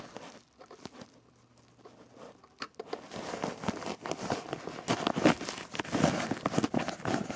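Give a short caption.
Close-up handling noise, rustling and crackling with many small clicks, as a small Phillips screwdriver works the captive screws of an iMac's memory access door.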